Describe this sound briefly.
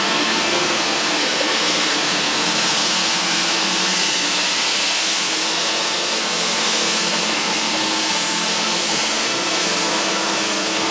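Salla 350BTSL2 walk-behind floor scrubber-dryer running steadily as it scrubs and sucks up a foamy wet floor, making an even, unchanging motor noise.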